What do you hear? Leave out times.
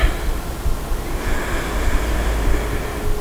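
A woman breathing deeply through a clip-on microphone while holding a yoga squat.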